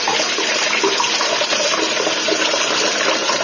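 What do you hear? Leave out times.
Hot water running from a kitchen tap onto a cucumber held in the stream and splashing on a plate in the sink.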